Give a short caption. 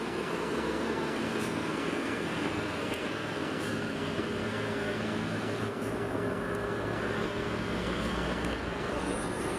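Old Mercedes-Benz diesel truck engine labouring up a grade under a heavy load: a loud, steady drone whose pitch shifts a few times as the truck comes up and passes.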